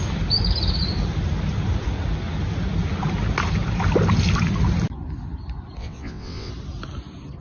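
Landing net dipped into lake water with light splashing and a couple of sharp knocks, under a steady low rumble of wind on the microphone. The rumble cuts off abruptly about four and a half seconds in, leaving a quieter stretch, with a short bird chirp near the start and again near the end.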